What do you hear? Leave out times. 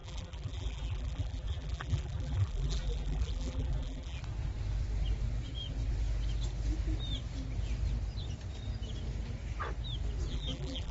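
Chickens calling, with short high chirps scattered throughout and two quick runs of chirps, over a steady low rumble; a few sharp clicks stand out.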